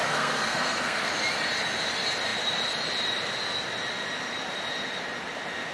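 A passing train's rolling noise fading slowly as it moves away, with a thin high whine over it through the middle.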